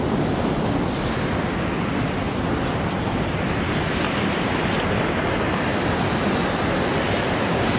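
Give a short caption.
Water pouring over the dam spillway into the pool below, a steady rushing roar with no pause.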